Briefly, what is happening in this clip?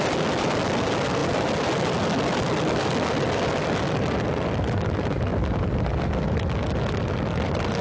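Engine of a Peugeot open-cockpit prototype race car running at speed, heard onboard mixed with heavy wind rush on the microphone.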